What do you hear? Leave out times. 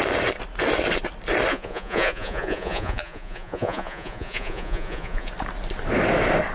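A person slurping in wide stewed noodles and chewing them, close to the microphone.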